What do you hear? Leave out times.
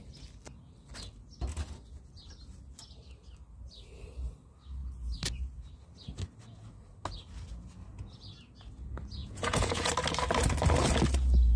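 A magpie struggling in a wire-mesh cage trap, flapping its wings in short bursts.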